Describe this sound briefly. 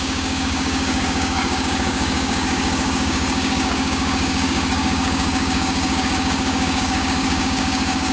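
Large band saw running with a steady motor hum.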